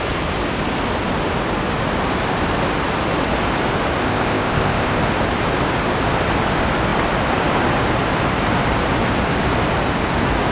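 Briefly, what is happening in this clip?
Steady rush of falling water from a large waterfall, growing gradually louder as it is approached.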